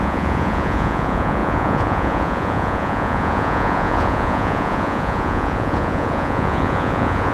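Steady town background noise: an even, continuous rush of distant traffic.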